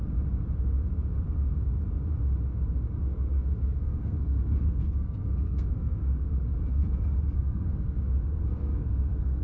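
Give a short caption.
Steady low rumble inside a locomotive cab as a train runs along the line.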